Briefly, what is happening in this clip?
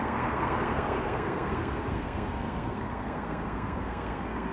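Street traffic with the diesel engine of a preserved London Transport AEC Regent III RT double-decker bus drawing closer. After a sudden cut, the bus's engine runs steadily while it stands at a stop.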